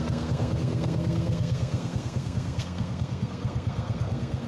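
Yamaha LC135 motorcycle with a swapped-in FZ150 single-cylinder four-stroke engine, idling steadily through an SHM aftermarket exhaust. The exhaust gives an even, unchanging train of pulses with no revving.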